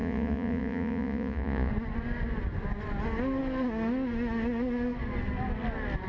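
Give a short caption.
Mobcross bike's small moped-based engine heard from on board, running hard at high revs at a fairly steady pitch. The pitch wavers down and back up as the throttle is eased and opened again.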